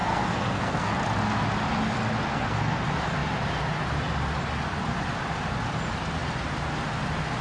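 Street traffic noise: a steady hum of vehicle engines and road noise.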